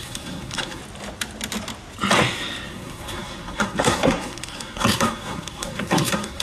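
A rubber hose being twisted and worked on a barbed hose connector by hand, giving a handful of short rubbery knocks and scrapes a second or so apart.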